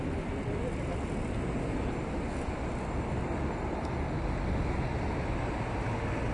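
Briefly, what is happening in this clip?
Steady road-traffic noise at a city street crossing: a continuous low rumble of cars driving past.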